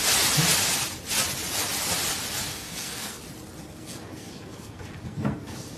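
Thin plastic shopping bag rustling as it is handled for about four seconds, then a desk drawer knocking as it is pulled open about five seconds in.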